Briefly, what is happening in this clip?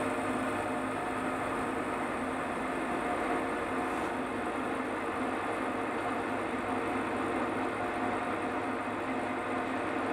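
Milling machine running under load, its cutter taking a steady cut across a steam-engine cylinder casting held in the vise. Constant gear whine over an even cutting noise, with no change in pace.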